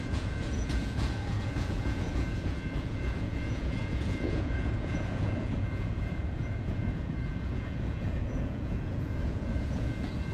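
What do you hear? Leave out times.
BNSF double-stack intermodal train passing, its container cars running over the rails with a steady rumble and clicks from the wheels. A steady high ringing tone sounds over it.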